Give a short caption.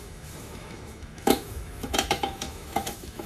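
Scattered sharp metal clicks and taps from an AK-pattern shotgun's receiver dust cover and its spring-loaded catch being worked into place during reassembly.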